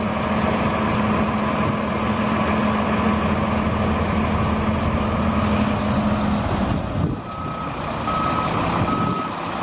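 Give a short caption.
Mack MP7 10.8-litre inline-six turbo diesel of a Mack Granite dump truck running steadily.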